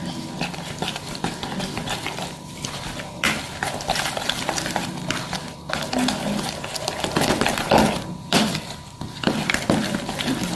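A spoon stirring diced eggplant with raw egg, spices and dill in a plastic bowl: irregular wet scraping, squelching and clicks of the spoon against the bowl, loudest about seven and a half seconds in.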